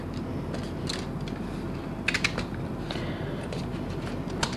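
Plastic airsoft M4 magazine being handled and turned over, giving a few light clicks and scrapes, with a quick cluster of clicks a little over two seconds in.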